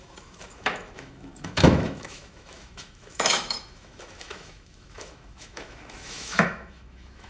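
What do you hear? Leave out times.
A person coming home and handling things: a jangle of keys and a run of separate knocks and thuds, as of a door and objects set down on furniture.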